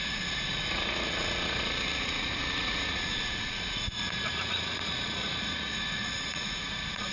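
Cabin noise of an MBB Bo 105 twin-turbine helicopter in aerobatic flight: a steady drone of rotor and turbines. A few sharp clicks come a little past the middle.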